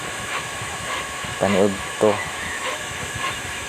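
A man's voice in a few short bits over a steady background hiss, with faint light ticks about every half second.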